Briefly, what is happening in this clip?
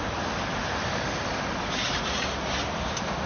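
Audi RS6's twin-turbo V8 running at a steady low idle as the car creeps down a car transporter's steel ramp, with a few light clicks late on.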